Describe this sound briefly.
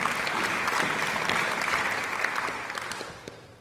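Audience applauding.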